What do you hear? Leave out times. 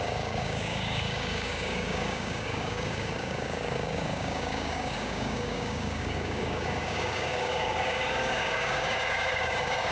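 Eurocopter EC135 twin-turbine helicopter lifting off and departing.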